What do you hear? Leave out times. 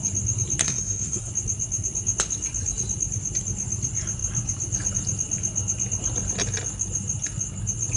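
Crickets chirring steadily, a continuous high, rapidly pulsing trill, with scattered soft clicks of cats chewing and licking food.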